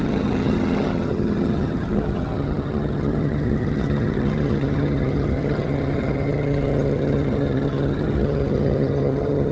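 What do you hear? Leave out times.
Motorcycle engine heard from the rider's own bike while riding, its pitch climbing and falling several times as the throttle opens and closes.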